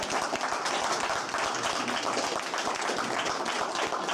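Applause: a group of people clapping their hands in quick, uneven claps.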